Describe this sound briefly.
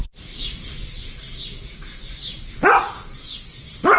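Free-range chickens clucking and calling.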